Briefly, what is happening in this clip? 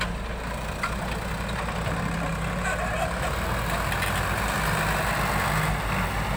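Diesel engines of a JCB 3DX backhoe loader and a Sonalika tractor running steadily.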